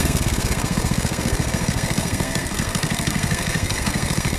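Single-cylinder four-stroke engine of a Honda GX200-clone go-kart buggy running at low revs right beside the microphone, with a steady rapid chugging beat.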